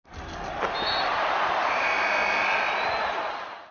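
Basketball game sound: a steady wash of arena crowd noise that fades in and back out, with a sharp knock, like a ball bounce, about a second in and a few short high squeaks.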